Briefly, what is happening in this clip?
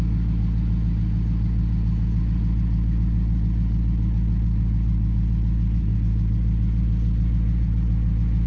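Dodge Challenger Scat Pack's 392 HEMI 6.4-litre V8 idling steadily on its factory exhaust, a low, even rumble.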